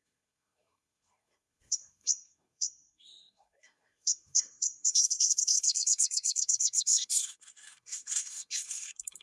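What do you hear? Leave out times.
Olive-backed sunbird calling: sharp, high chips, single or in quick pairs.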